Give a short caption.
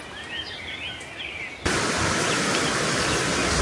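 Small birds calling softly.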